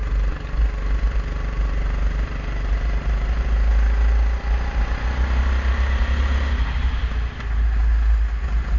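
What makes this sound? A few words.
kart engine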